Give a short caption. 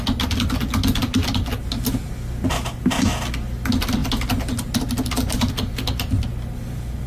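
Typing on a computer keyboard: irregular runs of key clicks with short pauses between words, and a few sharper, louder keystrokes, over a steady low hum.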